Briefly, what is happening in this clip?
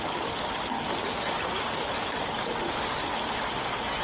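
Karaage (Japanese fried chicken) deep-frying in hot oil: a steady sizzle thick with small crackles.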